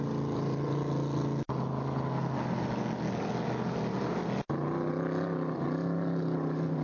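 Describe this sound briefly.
Open-exhaust big-block engines of vintage racing hydroplanes running hard at speed.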